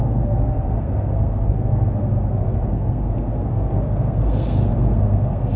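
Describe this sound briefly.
Steady low rumble of a car heard from inside the cabin.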